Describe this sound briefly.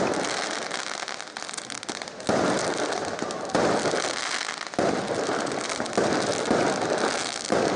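Fireworks exploding in a display.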